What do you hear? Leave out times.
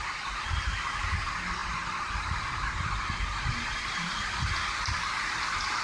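Storm waves breaking against a sea wall, heard through a window as a steady rushing hiss with irregular low thuds.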